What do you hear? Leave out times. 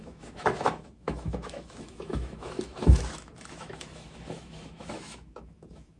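Hospital supplies and packaging being handled and packed: scattered thunks and knocks with plastic crinkling.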